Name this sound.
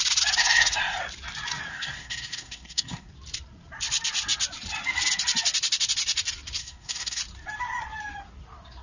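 sandpaper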